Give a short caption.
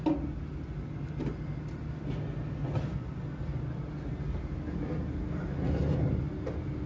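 Steady low hum of the cargo ship's machinery.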